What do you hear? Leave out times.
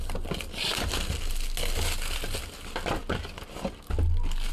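2017 Bowman's Best baseball card packs being torn open by hand, one after another: repeated sharp tearing and crinkling of the pack wrappers.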